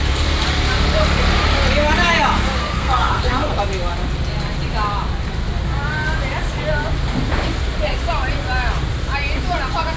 An old woman is selling vegetables, Vegetable vendors, Rainy day, Traffic sound, Binaural recordings, Sony PCM D100+ Soundman OKM II
Luodong Township, Yilan County, Taiwan